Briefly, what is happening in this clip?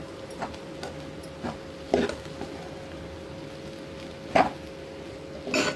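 Spatula stirring rice in a pan, scraping and knocking against the pan at irregular intervals as the chilli powder is mixed into the rice.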